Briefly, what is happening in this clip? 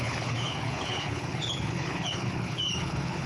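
Congested road traffic: a steady mix of engine and tyre noise.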